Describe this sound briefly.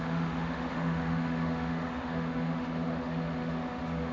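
Class 170 Turbostar diesel multiple unit pulling away under power.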